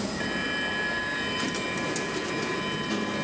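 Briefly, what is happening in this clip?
Stockholm metro train in the station, giving a steady high-pitched whine of several tones over the rumble of the platform.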